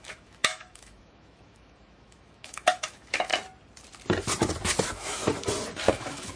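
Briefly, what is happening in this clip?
Packaging being torn and crinkled in several short bursts, amid light clicks and clinks of dishes and utensils.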